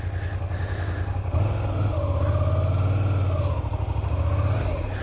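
Sport motorcycle engine running under the rider, heard from a helmet camera; about a second and a half in the throttle opens and the engine note climbs and holds, then falls back and settles near the end.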